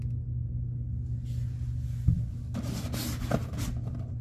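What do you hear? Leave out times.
Cardboard bobblehead boxes handled on a display-cabinet shelf.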